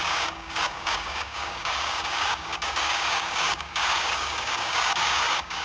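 Hissing static from a phone's EVP (ghost-box) app, cutting out briefly many times, in which the ghost hunters ask whether a moan or howl can be heard.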